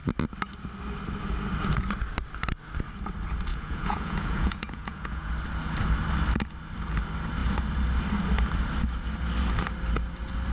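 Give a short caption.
Yamaha YZF-R1 motorcycle with a Yoshimura titanium exhaust running at road speed, its engine note steady under heavy wind rush on the microphone, with the pitch rising a little now and then.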